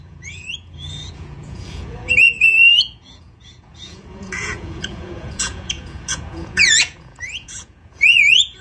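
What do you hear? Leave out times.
A ring-necked parakeet gives sharp, rising whistles and chirps in short separate calls, more than a dozen spread through.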